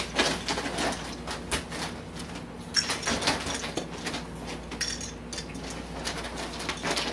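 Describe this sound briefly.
Hollow plastic ball-pit balls knocking and clattering against each other and a plastic tub as a ferret scrambles among them, in quick irregular clicks.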